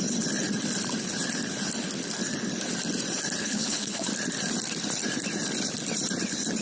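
Small waves sloshing and lapping against the posts of a wooden jetty, a steady watery wash.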